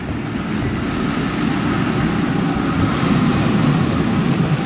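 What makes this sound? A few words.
bus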